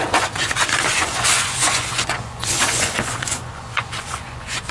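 Sheets of paper and cardstock rustling and sliding as they are handled and laid together in a stack, with a few sharp crisp taps and crackles of paper edges.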